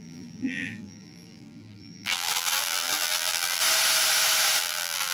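A handheld angle grinder switched on about one and a half seconds in and running steadily at full speed with a whine, held in the hand and not cutting anything.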